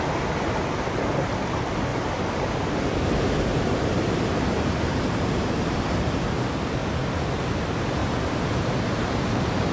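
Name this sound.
water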